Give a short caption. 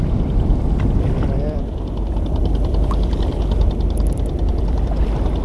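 Wind buffeting the microphone over choppy sea water, a loud steady rumble.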